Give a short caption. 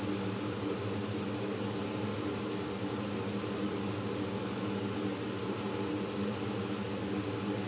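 WEN benchtop wood lathe running steadily with a constant hum while friction polish is rubbed onto the spinning pen blank with a cloth.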